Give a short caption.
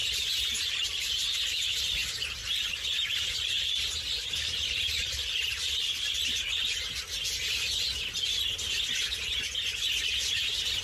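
A large flock of budgerigars chattering and warbling together in a dense, unbroken chorus.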